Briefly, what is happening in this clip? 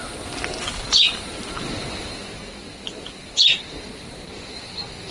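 A songbird calling.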